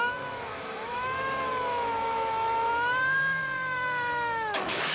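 A cat yowling: a short rising call, then one long drawn-out wail of nearly four seconds that wavers slightly in pitch. About five seconds in, a loud rushing noise cuts it off.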